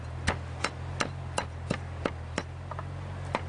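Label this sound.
knocking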